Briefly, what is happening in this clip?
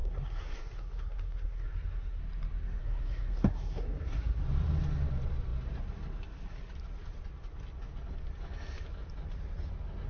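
A carbureted Ford car's engine running as the car drives off.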